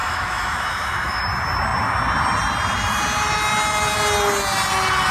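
Electric motors of a small FPV aircraft whining in flight overhead, the pitch sliding slowly up and down with throttle and distance, over wind rumble on the microphone.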